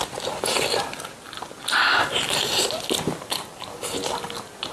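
Close-miked eating: wet biting and chewing with crunches and mouth clicks, the loudest crunch about two seconds in.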